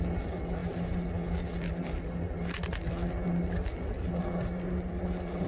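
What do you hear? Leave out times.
Riding noise of an e-bike on the move.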